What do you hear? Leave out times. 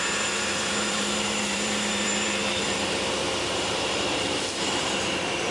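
Table saw with a 10-inch AlumiCut aluminum-cutting blade running steadily as a 6061 aluminum blank is cross-cut on a sled.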